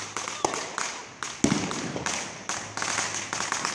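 Firecrackers and fireworks going off: a rapid, irregular string of sharp pops and cracks, with a louder bang about half a second in and another about one and a half seconds in.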